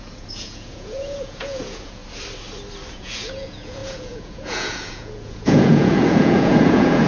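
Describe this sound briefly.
A quiet stretch with a few faint cooing calls.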